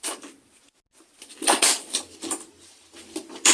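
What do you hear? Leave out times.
Plastic connectors and panels of a DIY cube cabinet being handled and fitted together by hand: scattered light clicks and rattles.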